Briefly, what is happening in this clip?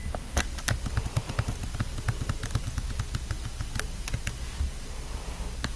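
Irregular sharp clicks from a computer pointing device being worked, over a steady hiss and low hum.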